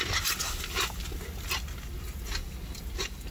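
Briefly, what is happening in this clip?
A person chewing a bite of a crispy fried chicken sandwich, with faint, irregular crunches of the breading.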